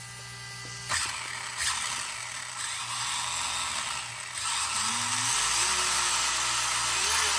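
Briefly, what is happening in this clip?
Brushless motor and drivetrain of a Tekno EB410 1/10 electric buggy on 6S (two 3S packs) revved with the wheels in the air.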